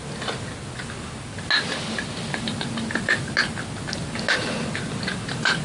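A pet eating from a stainless steel bowl: about five sharp, separate clicks and crunches of food being bitten and knocking against the metal bowl.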